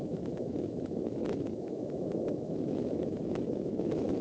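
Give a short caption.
Steady low rumbling noise of wind on an outdoor nest-camera microphone, with faint scattered clicks throughout.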